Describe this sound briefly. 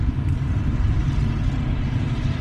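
Several heavy eight-wheeled BM-27 Uragan rocket-launcher trucks on ZIL-135 chassis, each driven by twin V8 petrol engines, running steadily as they drive across a field.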